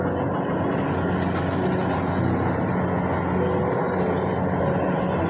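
Kubota DC70 rice combine harvester running steadily under load as it cuts and threshes: a continuous diesel engine drone with a broad mechanical rush over it.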